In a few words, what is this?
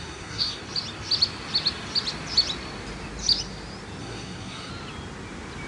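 bird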